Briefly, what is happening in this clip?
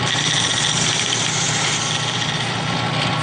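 Metal lathe running steadily while a flat file rasps against the spinning metal workpiece, rounding off its corner.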